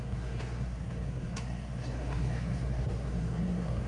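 Steady low electrical hum with a few faint, scattered clicks and taps as tools are handled against a solenoid's wire terminals.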